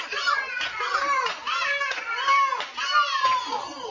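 High-pitched voices, like children's, calling out in repeated rising-and-falling cries, over sharp claps at a roughly even beat.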